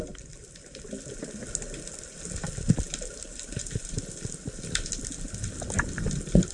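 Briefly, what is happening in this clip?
Underwater sound through a diving camera.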